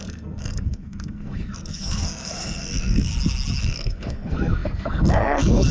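Shimano Vanford 2000 spinning reel running as line is worked, over a constant low rumble of wind on the microphone.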